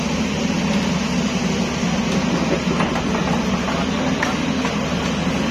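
Caterpillar tracked hydraulic excavator's diesel engine running steadily, with a few faint knocks.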